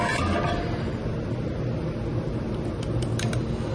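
Thick cheese sauce being spread across the bottom of a glass casserole dish: soft handling noise with a light knock about half a second in, then quiet, with a couple of faint clicks near the end.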